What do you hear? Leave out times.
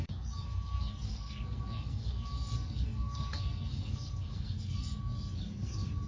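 Many small birds chirping busily and continuously over a steady low rumble of background noise.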